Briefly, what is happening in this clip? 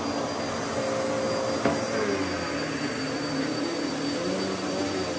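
Upright vacuum cleaner running steadily while pushed back and forth over carpet, its motor pitch wavering with each stroke.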